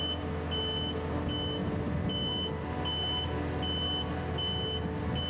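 Watermaster Classic V amphibious dredger's engine running steadily, with its high warning beeper sounding about every three-quarters of a second.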